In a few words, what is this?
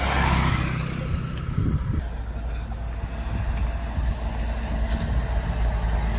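vehicle engine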